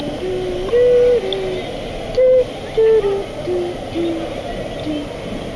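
A simple tune of pure, hooting notes, blown with the mouth pressed to an inflatable orca toy. The notes step up and down in pitch, the loudest about a second in and again around the middle, and they grow shorter and fainter in the second half.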